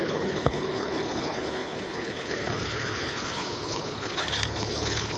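Wind rumbling and hissing on a phone microphone, with one sharp click about half a second in. Near the end comes a crackle as a plastic container and bag are grabbed off the ground.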